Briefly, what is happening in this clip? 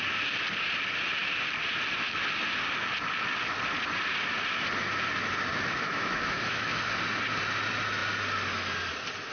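Steady wind rush over the microphone of a motorcycle's onboard camera while riding, with a faint low engine hum that comes and goes underneath.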